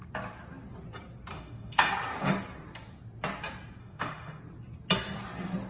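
Metal slotted spoon clicking and scraping in a frying pan of hot oil as fried onions are scooped out: a string of irregular light clicks, with two louder, longer scrapes about two seconds in and again near the end.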